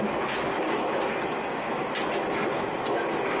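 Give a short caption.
Running noise at the coupled ends of two old KiHa 28 and KiHa 52 diesel railcars under way: the steel diamond-plate gangway plates rattle and clank against each other over steady wheel and rail noise.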